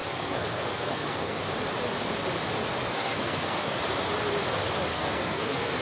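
Steady rushing outdoor noise on the microphone, with faint murmuring voices of a gathered crowd.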